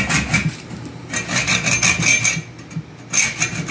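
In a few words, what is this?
saw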